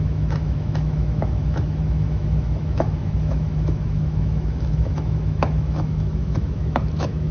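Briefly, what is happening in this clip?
Chef's knife crunching through the crispy crackling skin of fried pork belly and tapping the cutting board.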